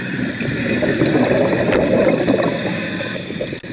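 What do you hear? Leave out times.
Scuba diver breathing through a regulator underwater.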